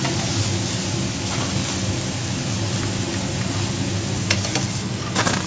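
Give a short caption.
Snow crab legs and crab meat sizzling on a steel teppanyaki griddle, a steady hiss broken by many sharp clicks and scrapes of metal spatulas on the plate.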